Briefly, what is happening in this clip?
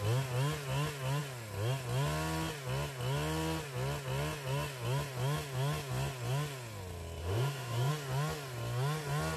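Chainsaw cutting wood, its engine note rising and falling over and over as it works through the cut.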